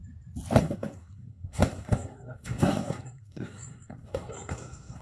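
Backyard trampoline being jumped on: a faint thud of the mat with each bounce, about one a second.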